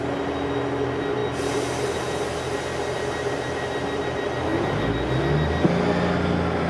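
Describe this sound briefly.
Class 158 diesel multiple unit standing at a platform with its underfloor diesel engines idling steadily.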